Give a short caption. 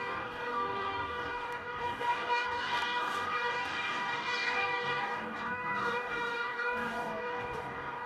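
A din of many car horns honking together without pause, overlapping steady tones at different pitches: a celebratory car parade (Autokorso) of football fans.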